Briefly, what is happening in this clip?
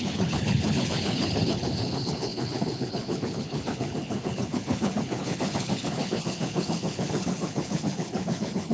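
Battery-powered toy steam locomotive running on plastic track: a steady whirring of its small electric motor with fast clicking from its wheels and gears.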